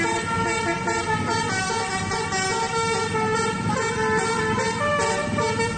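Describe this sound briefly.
Multi-tone bus air horn (a 'telolet' horn) playing a tune of held notes that step up and down in pitch, over a low engine rumble.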